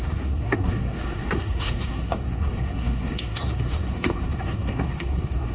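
Scattered light clicks and ticks of a wrench on the power steering pump's mounting bolt as it is tightened to torque, over a low steady rumble.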